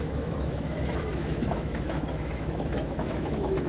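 Off-road vehicle's engine running with a steady low hum, heard from inside the cab on a rough trail. A high, rapid trill sounds in the background for a couple of seconds, starting about half a second in.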